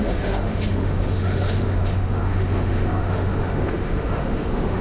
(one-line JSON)
{"title": "essen, kettwiger street, passengers", "date": "2011-06-09 11:49:00", "description": "Gehen in der Einkaufszone. Schritte und Bemerkungen von Fussgängern an einem frühen Nachmittag.\nWalking in the shopping zone.\nProjekt - Stadtklang//: Hörorte - topographic field recordings and social ambiences", "latitude": "51.46", "longitude": "7.01", "altitude": "83", "timezone": "Europe/Berlin"}